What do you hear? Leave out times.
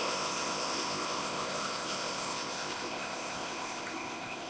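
A ballast regulator being pushed along miniature-railway track, running with a steady hum over a broad rushing noise.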